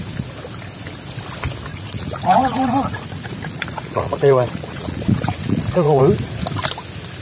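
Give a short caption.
A man wading and groping through waist-deep mud and shallow water: irregular sloshing and squelching with scattered sharp smacks and splashes.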